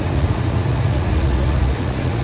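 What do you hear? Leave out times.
Boeing 747's jet engines at taxi idle, heard inside the cabin as a steady low hum under an even rushing noise while the airliner rolls slowly along the taxiway.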